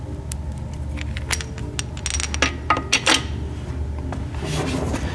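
Sharp metal clicks and clinks of a main bearing cap and its bolts being set onto a Suzuki Samurai 1.3L engine block, with scattered single clicks and a loudest cluster of clinks from about two to three seconds in.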